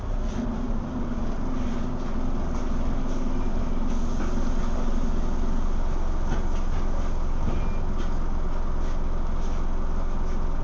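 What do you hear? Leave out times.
Scania N230UD double-decker bus heard from inside the passenger saloon.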